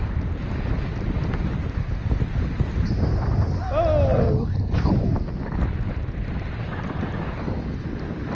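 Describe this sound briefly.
Wind rushing over the microphone while skiing downhill, with skis sliding over fresh snow.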